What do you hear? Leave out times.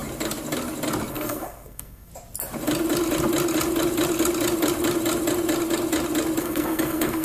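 Minerva computerized sewing machine running a straight stitch along the edge of a pleated nonwoven mask.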